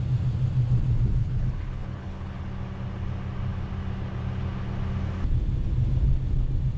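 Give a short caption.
Mazda RX-7 FD rotary engine idling, with a steady low hum and rapid pulsing from the exhaust. Its tone shifts abruptly a few times.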